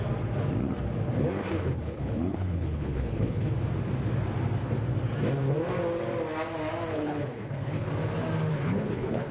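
Pagani Zonda R's Mercedes-AMG V12 running at idle, with a brief rev that rises and falls in pitch between about five and a half and seven and a half seconds in.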